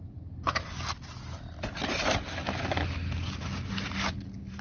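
Paper wrapping and cardboard cartons rustling and crinkling as small glass balls are unwrapped and handled, with a few sharp clicks.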